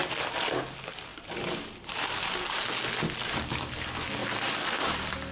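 Plastic mailer bag crinkling and tearing as it is pulled open by hand, with irregular sharp crackles and one loud snap near the end.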